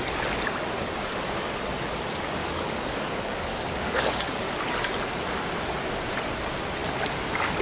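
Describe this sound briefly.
Steady hiss of falling rain on a car.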